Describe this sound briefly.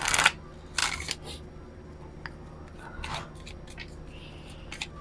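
Oracle card deck being shuffled by hand: short bursts of cards riffling and slipping against each other.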